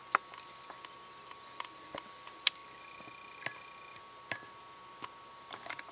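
Irregular small clicks and pops, about one or two a second, from CO2 bubbling out of an imperial stout in vigorous primary fermentation through its blow-off hose and airlock, over a faint steady high tone.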